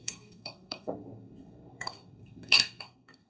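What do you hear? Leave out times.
Spoon scraping and tapping the inside of a ceramic bowl while ground dry fruits and nuts are tipped out of it into a glass bowl, with scattered light clinks and knocks of crockery.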